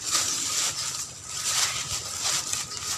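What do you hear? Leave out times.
Leaves and grass stalks rustling and crackling in irregular bursts as dense vegetation is handled and pushed aside.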